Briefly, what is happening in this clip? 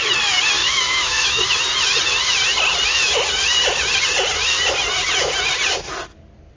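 Handheld cordless power scrubber spinning a round brush over foamed cloth car-seat upholstery: a steady motor whine with a wavering high squeal.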